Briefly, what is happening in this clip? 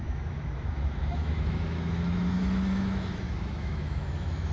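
Steady rumble of semi-truck diesel engines and tyres on the highway, growing louder as a cab-over semi approaches and passes. As it passes.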